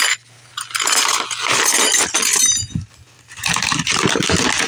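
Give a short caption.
Stainless steel reusable straws being handled and tipped out of their cardboard packaging.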